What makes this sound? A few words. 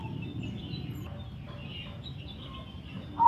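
zebra dove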